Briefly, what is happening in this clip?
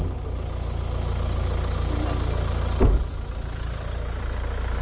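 Hyundai Tucson diesel engine idling steadily.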